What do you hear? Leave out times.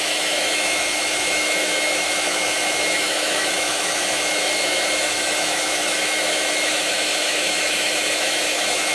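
Handheld hair dryer switched on and running steadily, a rush of air with a low hum and a thin high whine.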